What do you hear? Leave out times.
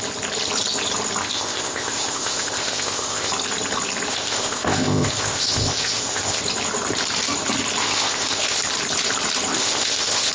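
Chicken hang le curry simmering in a steel wok: a steady bubbling hiss.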